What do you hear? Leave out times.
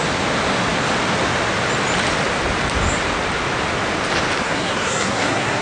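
Steady outdoor hiss of bushland ambience.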